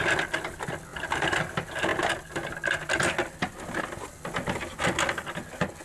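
Plastic parts of a vintage Fisher-Price parking garage toy clicking, tapping and clattering as they are handled, in irregular small knocks.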